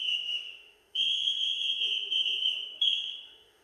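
A mouth whistle blown in long, steady high notes, used as a clown's voice: one note fading out, a long note of about two seconds, then a shorter one that fades away.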